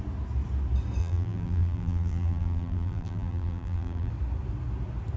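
Low, steady background rumble with a few faint clicks as the opened phone's plastic frame and parts are handled, and one sharp click near the end.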